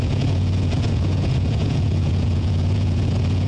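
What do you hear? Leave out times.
Dirt-track race car's engine running hard on hot laps, recorded from a camera inside the car: a loud, steady engine drone with little change in pitch.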